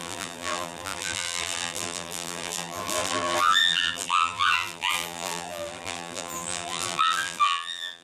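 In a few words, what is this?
dog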